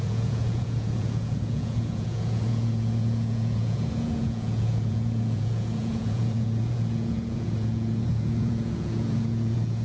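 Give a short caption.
Light propeller aircraft's engine and propeller droning steadily, heard from inside the cockpit.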